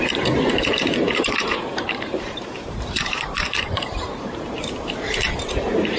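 Irregular clicks and knocks of a spinning rod and reel being handled and cranked, over a steady low rush.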